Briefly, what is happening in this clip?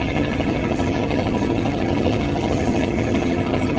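Fishing boat's engine running at a steady, even speed with a constant hum.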